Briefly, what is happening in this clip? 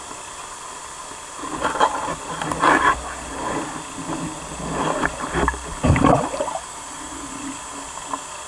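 Underwater sound in a gravel-bed stream.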